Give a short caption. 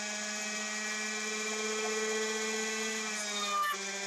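Air-core motor generator running with a steady electrical hum rich in overtones.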